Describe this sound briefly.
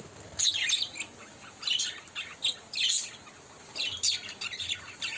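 Pet budgerigars chirping and chattering in a cage.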